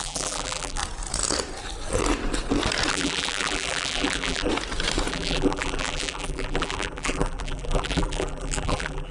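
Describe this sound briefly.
Close-miked crunching and chewing of Balaji potato chips, a steady run of sharp crisp crunches.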